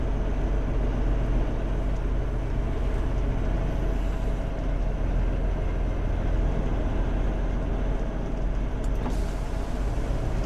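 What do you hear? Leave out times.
Semi-truck diesel engine running, heard from inside the cab as the tractor-trailer moves slowly.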